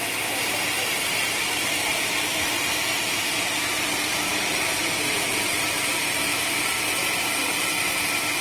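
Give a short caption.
Band sawmill running steadily, its blade cutting lengthwise through a wadang (Pterospermum javanicum) log.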